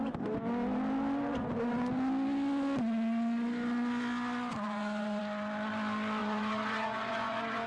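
Toyota Yaris WRC rally car's turbocharged four-cylinder engine held at high revs, flat out. The note holds one steady pitch and jumps to a slightly different pitch twice, about three seconds in and again near five seconds, with a deeper rumble coming in just at the end.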